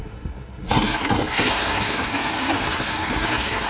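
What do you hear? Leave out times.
Caroma dual-flush cistern and pan flushing.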